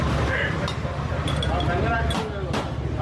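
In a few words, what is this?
glasses clinking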